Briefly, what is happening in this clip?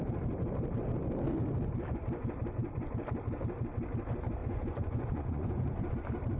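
Small fishing boat's engine running steadily, with a fast, even low pulsing.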